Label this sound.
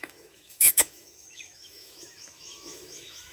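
birds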